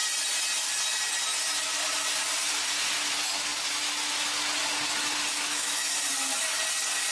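Wimmer horizontal band sawmill cutting along a log: a steady hiss of the band blade in the wood over a steady machine hum.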